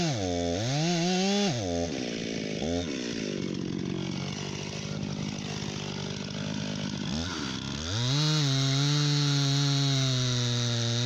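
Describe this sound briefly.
Stihl MS 261 two-stroke chainsaw making a felling cut in a poplar trunk, the chain cutting through the wood.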